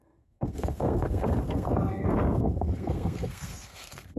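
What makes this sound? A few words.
wind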